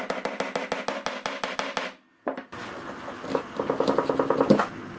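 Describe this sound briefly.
Wooden dowel being worked: stretches of rasping, saw-like scraping of wood on wood.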